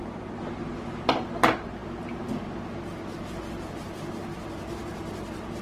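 Two sharp knocks about one and a half seconds in, close together, with a fainter third shortly after, over a steady low hum.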